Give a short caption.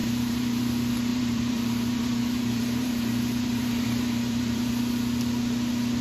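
Steady low electrical hum with a faint hiss, like a running motor in a machine shop. The level is even throughout, with no cutting sounds.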